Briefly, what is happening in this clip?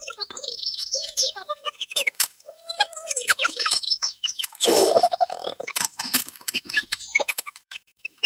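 Bantam chickens feeding: soft repeated clucking with high chirps, and many sharp taps of beaks pecking grain in the trough.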